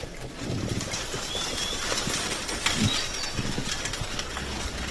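Ambient recording of a horse-drawn carriage ride through woods: the carriage rumbling along with irregular hoof clops and knocks, and a short bird chirp about two seconds in.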